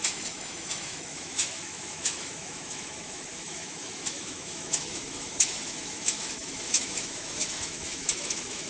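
Cereal production line machinery running with a steady noise, with irregular sharp ticks about once or twice a second.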